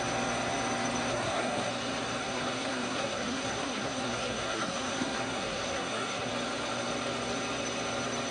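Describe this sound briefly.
Metal lathe running steadily, its chuck spinning as an aluminum slug is faced off, with a steady mechanical hum and whine.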